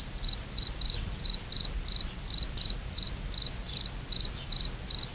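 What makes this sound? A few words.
cricket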